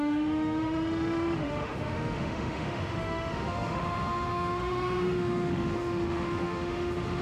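2016 BMW S1000RR's inline-four engine running at high revs under throttle, its pitch climbing, dipping sharply about one and a half seconds in, then holding fairly steady. Heavy wind rush over the onboard microphone.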